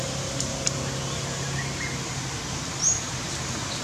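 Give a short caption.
A steady low engine hum, with a few faint short high chirps over it.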